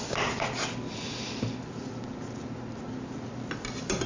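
A chef's knife cutting through a lemon onto a plastic cutting board: three light knocks of the blade on the board in the first second, then quiet, with a couple of faint taps near the end.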